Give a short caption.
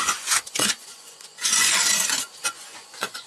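Steel mason's trowel scraping mortar and tapping on hollow clay bricks while laying a brick column. The strokes are short and irregular: scrapes and clinks, with a few longer scrapes among them.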